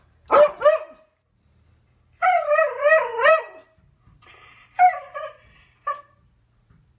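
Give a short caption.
Husky vocalizing in protest at her owner leaving for work.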